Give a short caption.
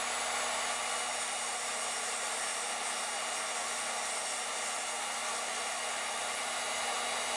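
DoAll tool post grinder running at full speed with a steady motor whine and air rush from its coarse stone, while the stone is being dressed with a diamond-tip dresser.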